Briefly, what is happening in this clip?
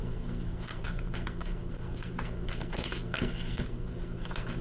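Tarot cards being shuffled by hand.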